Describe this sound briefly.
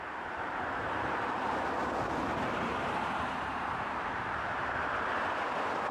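Road traffic: passing cars, their noise swelling and fading several times.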